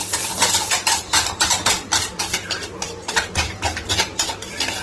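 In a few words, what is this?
whisk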